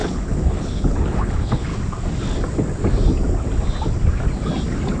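Wind rumbling on the microphone over a tandem kayak at rest on the water, with small laps and knocks of water against the hull and a single sharp click just after the start.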